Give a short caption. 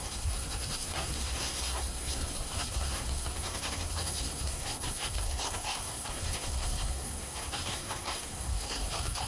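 Paintbrush scrubbing and dabbing acrylic paint on a painting board: irregular soft scratches and light clicks, over a low rumble.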